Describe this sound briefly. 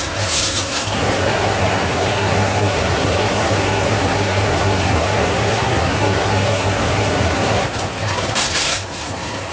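Grouper pieces frying in a small pan of bubbling oil, sizzling with many small crackles over a steady low hum.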